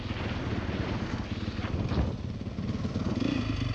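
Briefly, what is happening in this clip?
Honda CRF450 dirt bike's single-cylinder four-stroke engine running, its firing pulses rapid and even.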